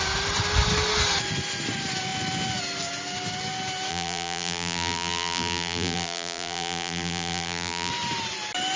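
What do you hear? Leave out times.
Angle grinder spinning a red cup brush against a rusty cast-iron machine base, its motor whine wavering up and down in pitch.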